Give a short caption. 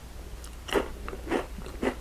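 Close-miked biting and chewing of a crunchy chocolate-covered wafer.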